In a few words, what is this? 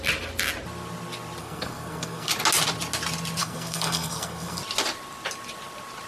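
glue gun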